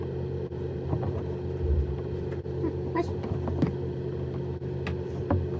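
Steady low hum in the background, with a few faint ticks and scratches of a needle and thread being pulled through fabric stretched in an embroidery hoop.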